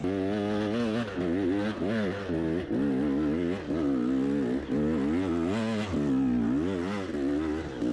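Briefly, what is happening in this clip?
KTM EXC two-stroke enduro dirt bike engine revving while riding, its pitch rising and falling quickly as the throttle is worked.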